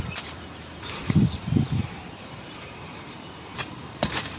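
A garden spade jabbed into hard, compacted soil. There is a sharp strike about half a second in, two dull thuds around one and a half seconds in, and another sharp strike near the end.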